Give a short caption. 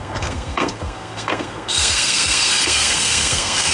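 Power drill running in several separate bursts, its motor whine rising and falling in pitch, tightening the mounting bolts of a truck bed rack, with sharp clicks between the bursts.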